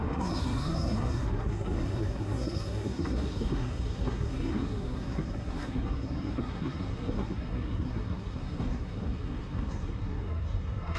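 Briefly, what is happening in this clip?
Class 25 diesel locomotive D7659 arriving at a station, its Sulzer six-cylinder engine running with a steady low note that grows louder as it approaches and passes.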